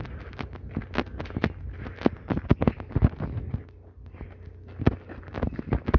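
Footsteps crunching on a dirt path and then dry leaf litter and twigs, an irregular run of sharp crunches that grows louder near the end, over a low rumble.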